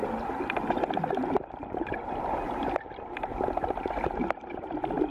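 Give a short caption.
Muffled underwater sound picked up by a camera held below the surface: water sloshing and gurgling, with many small scattered clicks.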